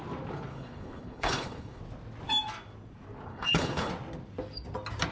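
Steel livestock trailer's gate and latch bars clanking and rattling as the gate is shut and bolted, with several sharp metal bangs, one of them ringing briefly.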